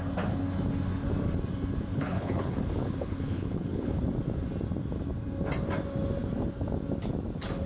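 Diesel engine of a Hyundai Robex 290LC-3 long-reach excavator running steadily under hydraulic load as the boom and arm are worked, with several short metallic clunks scattered through.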